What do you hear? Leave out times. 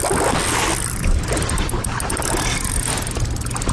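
Spinning reel clicking in short fast runs as a hooked king salmon is played, with water splashing and a low wind rumble on the microphone.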